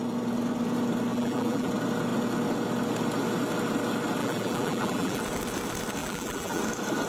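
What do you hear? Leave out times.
Drill press running as a 5/16-inch drill bit with built-in countersink bores out a punched stud hole in a steel concave horseshoe.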